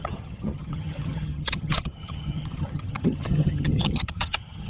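Wind rumbling on the microphone of a plastic fishing kayak. Clusters of sharp clicks and knocks come from handling the crab and a cutting tool, a few about two seconds in and a quicker run about four seconds in.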